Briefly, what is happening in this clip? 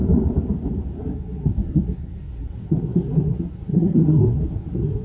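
Thunder rolling.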